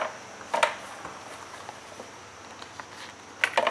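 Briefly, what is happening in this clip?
Quarter-inch-drive ratchet clicking as it works a socket on a universal joint, with knocks of the tool against metal.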